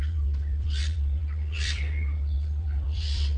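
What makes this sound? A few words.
chicken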